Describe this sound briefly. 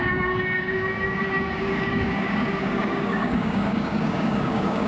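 Steam locomotive with a rake of coaches running through a station, its rumble growing louder.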